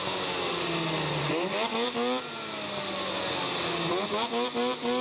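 Snowmobile engines revving in quick throttle blips, the pitch stepping up in short bursts and sliding back down, twice, over the steady running of engines.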